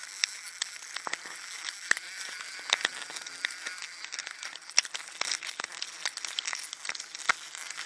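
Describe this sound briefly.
Close-up handling noise: a plastic sack crinkling and rubber-gloved hands scraping against tree bark, making many sharp, irregular crackles. Insects buzz steadily underneath.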